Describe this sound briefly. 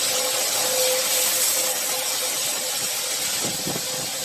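Bench-mounted belt sander running steadily, its electric motor humming under the hiss of the belt.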